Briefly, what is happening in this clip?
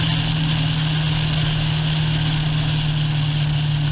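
Motorcycle engine running steadily at road speed under a steady hiss of rushing air.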